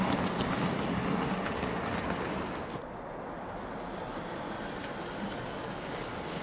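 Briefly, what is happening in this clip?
Dapol Class 22 model diesel locomotive running on the layout's track with a short train of milk tank wagons: motor hum and wheels rolling on the rails as a steady noise.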